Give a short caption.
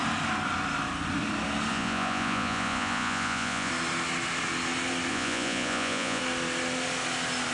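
Jeep engine held at high revs as it climbs a steep dirt hill, its tires spinning and throwing dirt. The engine note holds steady and loud throughout.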